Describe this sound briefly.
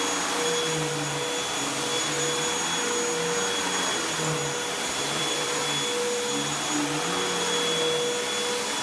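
Upright bagless vacuum cleaner running on carpet, a steady motor whine over the rush of suction, with a lower hum that rises and falls in pitch as it is worked back and forth.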